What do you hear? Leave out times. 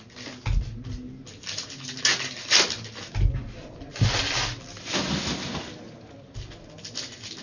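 Foil wrappers of Panini Legacy football card packs crinkling and tearing as the packs are handled and opened, in quick irregular rustles.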